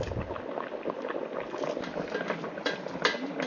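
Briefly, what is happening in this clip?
Pot of slimy otigo sauce simmering on a charcoal stove, with a steady crackly bubbling, and sharp clicks of a knife cutting vegetables in the hand.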